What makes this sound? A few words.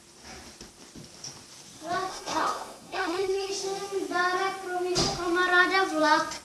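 child singing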